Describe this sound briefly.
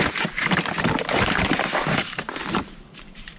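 Crinkling and rustling of a bag of pelletized limestone as a gloved hand reaches in and scoops lime out.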